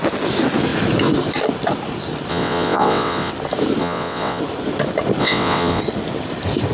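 A ladle stirring and scraping a thick ragi-and-rice mash in a clay pot. There are a few sharp clicks and knocks, the loudest about three seconds in.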